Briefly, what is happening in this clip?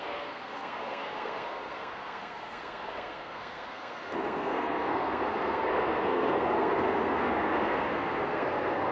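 Jet engine noise from a Boeing 767-400ER's twin General Electric CF6-80C2 turbofans: a steady roar with a faint hum through it as the airliner comes in to land.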